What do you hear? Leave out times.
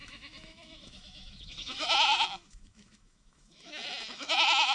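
Goats bleating over and over, about ten separate calls, many of them wavering in pitch.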